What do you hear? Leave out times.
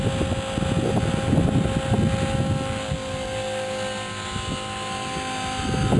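Small radio-controlled helicopter running, its motor and rotors giving a steady high whine with a couple of higher tones above it.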